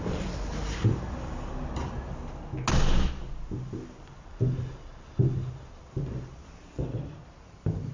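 A door slams shut about two and a half seconds in, then footsteps thud evenly on bare wooden floorboards, a little more than one step a second.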